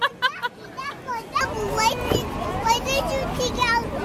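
Toddlers' high-pitched voices babbling and squealing over steady outdoor background noise, after a brief run of quick, evenly repeated vocal bursts at the very start.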